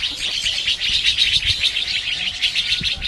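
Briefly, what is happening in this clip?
Many small birds chirping densely and without a break, with a low rumble underneath.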